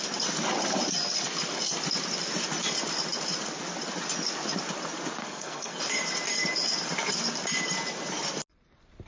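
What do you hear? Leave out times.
Hooves of a pair of Percheron draft horses walking on a wet dirt trail, with the metal hardware of their harness clinking along with the steps.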